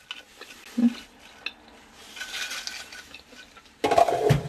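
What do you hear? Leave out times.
Crisp fried plantain chips rustling and clinking on a china plate as they are handled.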